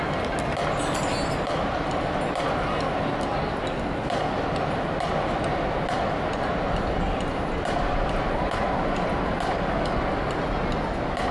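Sharp clicks in a steady march beat, a little under one a second, in groups of three with every fourth beat silent, over a low crowd murmur: a marching band's drum sticks clicking time.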